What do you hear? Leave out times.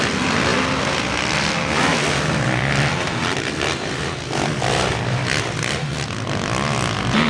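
Several racing quads (sport ATVs) at full throttle, their single-cylinder engines revving and changing pitch together in a dense, wavering drone.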